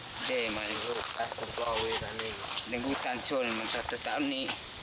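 Steady high drone of insects under people talking, with a few sharp clicks.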